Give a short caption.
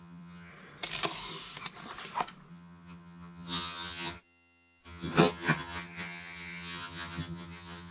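Cardboard box and packaging being handled and opened: irregular scraping, rustling and tearing.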